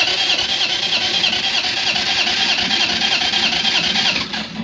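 Electric starter cranking a Chinese scooter engine steadily for about five and a half seconds. The engine never catches and the cranking stops about four and a half seconds in. The engine turns over but won't fire, even though fuel reaches the carburettor and there is spark and compression.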